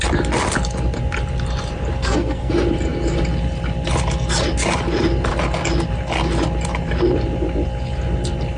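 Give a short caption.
Soft, scattered crunches of powdery freezer frost, recorded quietly, over a faint steady hum.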